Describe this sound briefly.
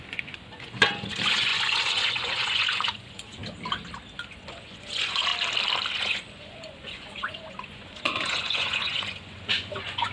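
Water splashing and sloshing in an aluminium basin as cauliflower leaves are swished and rubbed by hand to wash them.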